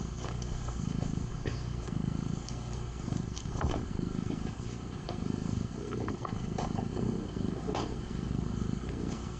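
Domestic cat purring faintly, the low hum swelling and fading in even waves about once a second. A few short, sharp clicks stand out about three and a half, seven and a half and nine and a half seconds in.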